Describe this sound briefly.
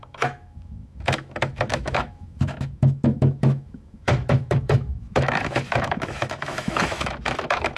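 Unicomp buckling-spring mechanical keyboard.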